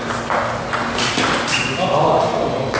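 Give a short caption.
Table tennis ball clicking off the paddles and table in a short rally.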